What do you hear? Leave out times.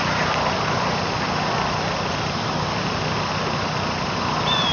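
Steady high-pitched insect chorus.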